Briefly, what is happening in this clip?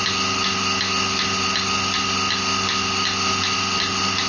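Cow milking machine running: the vacuum pump's steady hum with the pulsator ticking regularly.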